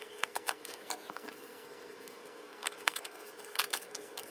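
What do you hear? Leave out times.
Cardboard box and plastic packaging being handled and opened: crinkling and rustling with many sharp clicks, crackles and tearing.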